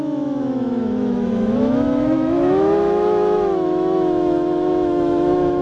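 Blackout Mini H racing quadcopter's brushless motors (MN1806 2300 kV, HQ5040 props) whining under throttle, heard through the quad's onboard microphone. The pitch sags over the first second and a half, climbs back by about three seconds, then holds fairly steady.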